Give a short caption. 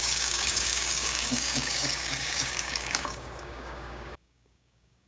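Kitchen tap running into a plastic food container in a stainless steel sink.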